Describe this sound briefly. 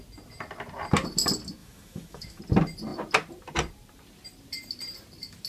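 A SureFlap cat flap being pushed through by a cat.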